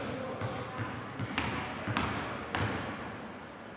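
Basketball bounced on a hardwood gym floor, about two bounces a second, with a brief high squeak about half a second in.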